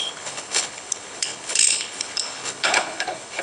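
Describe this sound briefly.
Diesel fuel filter canister and its holder being handled and pushed into place under the bonnet.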